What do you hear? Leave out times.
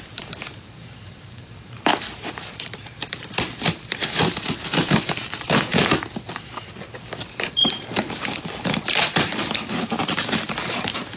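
Cardboard shipping box being pulled and torn open by hand: irregular short rips, scrapes and snaps of cardboard.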